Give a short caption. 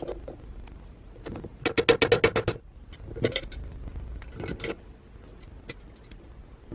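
Metal clinks, taps and clicks as parts and a socket tool are worked on a cast-iron coffee grinder during reassembly.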